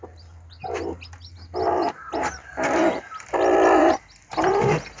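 Newly hatched chicks peeping, high and quick, throughout. From about a second in, the broody hen gives a run of loud, harsh calls as she is lifted off her nest.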